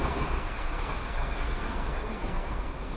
cologne, strassenbahnfahrt, nächster halt, frankfurt
soundmap:köln/ nrw
fahrt mit der strassenbahn, hier temporär u-bahn, linie 1, abends, nächster halt höhenberg, frankfurter strasse - hier wieder über tage
project: social ambiences/ listen to the people - in & outdoor nearfield